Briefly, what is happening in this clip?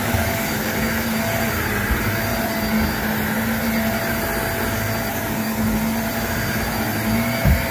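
Shark upright vacuum cleaner running steadily with its brushroll on as it is pushed over carpet. Three short sharp clicks cut through the motor sound.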